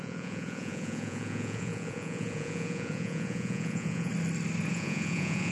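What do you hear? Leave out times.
A motor vehicle's engine passing by.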